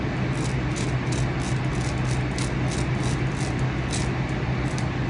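Short scratching strokes of a hand carving tool cutting into a wooden walking stick, about two to three strokes a second, over a steady low hum.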